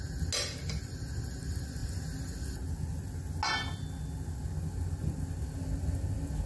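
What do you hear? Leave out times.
Pot of broth boiling on a gas burner, a steady low rumble, with a ladle knocking against the pot several times as the vegetables are stirred.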